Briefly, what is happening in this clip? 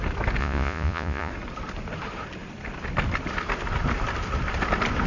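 Mountain bike descending a dirt singletrack: tyres rolling over loose dirt and stones with many small rattles and clicks, and wind rumbling on the microphone.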